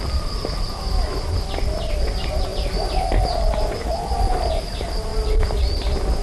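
Rural outdoor ambience: a steady high-pitched insect buzz with many short, falling bird chirps over it.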